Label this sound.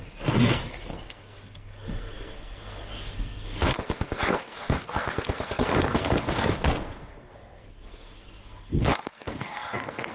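impacts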